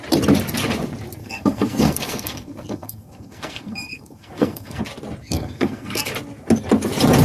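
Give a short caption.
Sails and rigging of a becalmed sailboat slapping and knocking at irregular intervals as swells roll the boat under not enough wind to keep the sails full.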